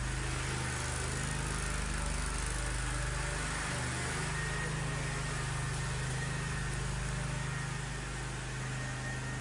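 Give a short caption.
Ride-on lawn mower's small gasoline engine running at a steady speed.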